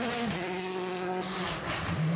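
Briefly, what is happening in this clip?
Rally cars with turbocharged four-cylinder engines driven flat out, the engine note rising and falling sharply through gear changes and lifts, with tyres squealing as a car slides sideways.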